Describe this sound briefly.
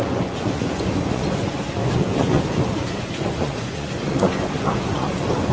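A thunderstorm: thunder rumbling again and again over steady rain.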